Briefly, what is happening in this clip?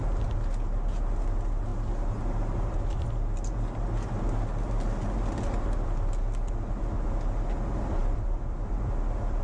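Steady, loud cabin drone of a Boeing 777-200ER airliner in cruise: the rumble of engines and airflow, heaviest in the deep bass. A few faint light clicks sit on top of it.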